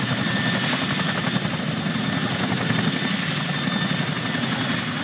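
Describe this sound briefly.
Boeing CH-47 Chinook tandem-rotor helicopter running steadily: a loud, even rotor and engine rumble with a steady high-pitched turbine whine over it.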